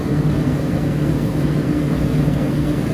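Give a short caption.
Inside a moving car on a highway: a steady drone of engine and tyre noise at cruising speed.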